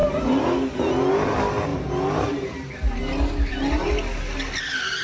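Dodge Charger's Hemi V8 revving up and down repeatedly as the car spins donuts, with tires squealing in a high sweep near the end.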